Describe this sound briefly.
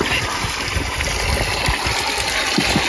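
Water running out of the open end of a hose and splashing onto rocks and grass.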